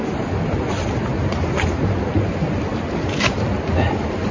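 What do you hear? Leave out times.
Tent fabric being handled and rustled.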